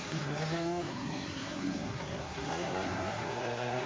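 Several compact demolition derby cars' engines revving at once, their pitches rising and falling over each other as the cars push against one another in the dirt.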